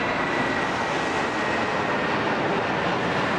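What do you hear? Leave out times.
Airbus A320-family twin-engine jet airliner climbing out overhead after take-off.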